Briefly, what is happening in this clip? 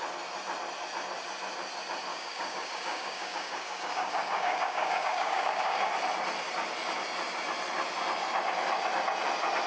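Two gauge 1 (1:32) model BR 85 steam locomotives double-heading a train, with a rapid, even steam chuffing.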